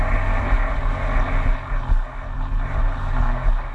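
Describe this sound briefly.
2019 Yamaha EX WaveRunner's three-cylinder four-stroke engine running steadily at cruising speed. Water rushes and splashes against the hull as it crosses light chop.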